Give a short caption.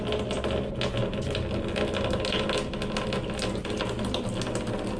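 Water poured from a plastic mug over a person's head, running down a plastic sheet and trickling into a plastic basin, with the sheet crinkling.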